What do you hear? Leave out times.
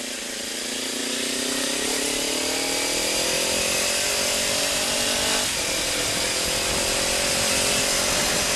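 Kawasaki Ninja motorcycle running through an Akrapovic slip-on exhaust while riding.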